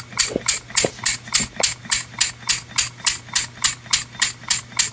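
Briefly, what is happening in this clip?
Small single-cylinder model engine running.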